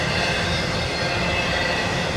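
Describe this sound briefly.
Intermodal freight train's double-stack and trailer cars rolling steadily past, a continuous rumble of steel wheels on rail with faint high wheel squeals coming and going.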